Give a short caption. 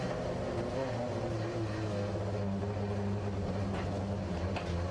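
Rally car engine heard from inside the cabin, driven hard.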